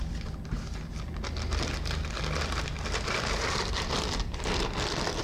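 Model-kit packaging being handled, a dense crinkling rustle of paper and wrapping that gets heavier about one and a half seconds in.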